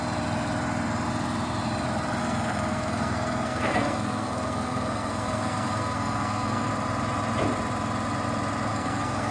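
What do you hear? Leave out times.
Tipper truck's diesel engine running steadily while it powers the hydraulic hoist raising the tipping body to dump a load of soil.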